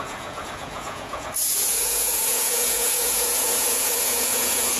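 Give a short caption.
Automatic paint spray gun on a door-spraying machine hissing as compressed air atomizes the paint, switching on and off.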